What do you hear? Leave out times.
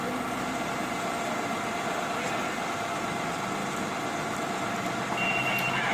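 Steady running noise of a fire engine's diesel engine working its pump at a vehicle fire.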